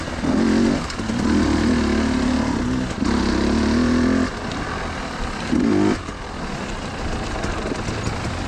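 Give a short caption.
Husqvarna TE 250i two-stroke enduro motorcycle engine riding off-road. The revs rise and fall over and over.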